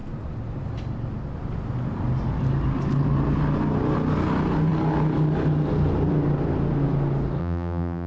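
A car engine running close by, growing louder about two seconds in and then holding a steady hum over street background noise.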